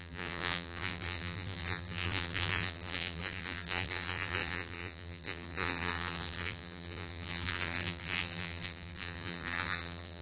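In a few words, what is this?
plastic wrap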